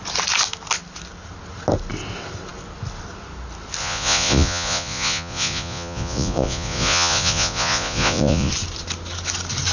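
Dry, papery husks being torn and peeled off popcorn maize ears by hand, crinkling and rustling, with a few sharp cracks as husk leaves snap off.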